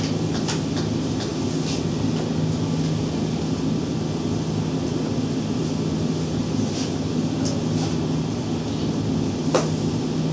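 Steady low room hum, with a few faint taps and squeaks of a dry-erase marker writing on a whiteboard.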